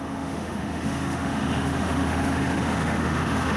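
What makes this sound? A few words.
bus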